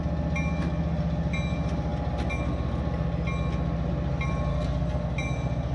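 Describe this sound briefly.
A steady high hiss.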